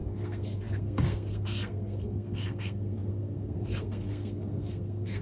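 Felt-tip marker drawing on paper: faint, irregular short scratching strokes, over a steady low hum.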